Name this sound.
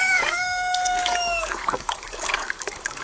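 rooster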